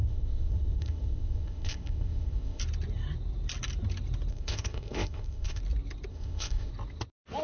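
Low rumble inside a car's cabin as it pulls slowly into a parking space, with irregular sharp clicks scattered through it. The sound cuts off suddenly for a moment near the end.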